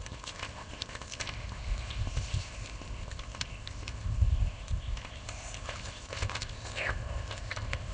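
Cooked snails being handled and sucked from their shells: scattered small clicks and slurps over a steady low rumble.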